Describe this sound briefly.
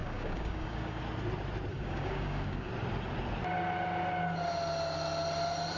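Farm machinery engines running, changing abruptly several times.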